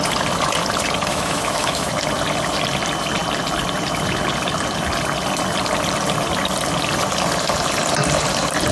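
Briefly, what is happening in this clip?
Thick sauce simmering and bubbling in a stainless steel pot.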